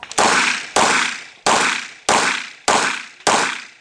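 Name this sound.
pistol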